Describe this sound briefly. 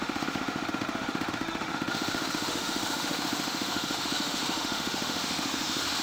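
Homemade engine-driven circular sawmill running steadily, its spinning blade ripping a plank of medang kuning timber lengthwise into 5x5 rafters.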